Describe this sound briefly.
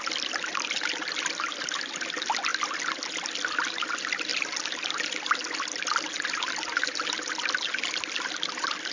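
River stream flowing steadily, with a dense patter of small splashes and gurgles.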